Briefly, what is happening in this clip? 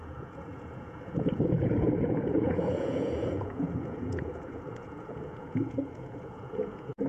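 Scuba diver breathing through a regulator underwater.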